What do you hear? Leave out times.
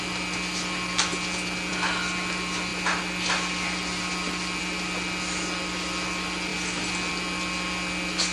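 Steady electrical hum with hiss, the kind of noise an old camcorder puts on videotape, with faint scattered clicks and small rustles.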